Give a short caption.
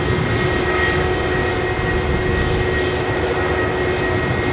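Airbus A320 jet engines running at idle as the airliner taxis past: a steady hum with a high, even whine.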